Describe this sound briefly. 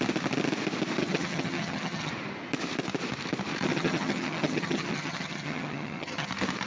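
Aerial fireworks display: a loud, dense barrage of shell bursts and crackling that goes on without a break.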